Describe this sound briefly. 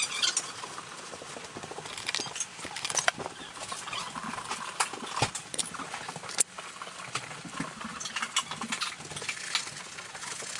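Quick, busy scraping, squeaking and clicking of a grout sponge and rubber grout float wiping and working over marble tile.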